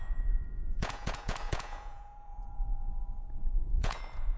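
Taurus TX22 .22 LR pistol firing: four quick shots a little after a second in, then one more near the end. The hits are answered by the lingering ring of steel targets. Wind rumbles on the microphone throughout.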